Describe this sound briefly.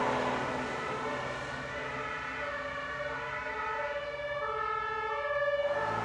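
A Technisches Hilfswerk rescue truck driving away, its engine and tyre noise fading.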